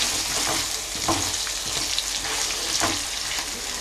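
Brinjal pieces and onion sizzling in hot oil in a metal kadai while being stirred with a wooden spatula, which knocks against the pan a few times.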